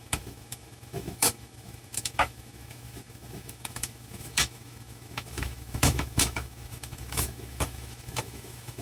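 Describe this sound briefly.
Plastic clips of a laptop's base panel clicking and snapping as the panel is pried loose around its edges.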